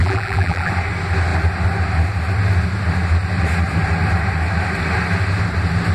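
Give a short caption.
Interior running noise of a Kinki Sharyo light rail car in motion.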